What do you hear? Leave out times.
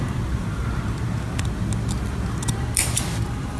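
A small cutting tool clicks and snips sharply while the tag end of monofilament fishing line is trimmed at a knotted swivel.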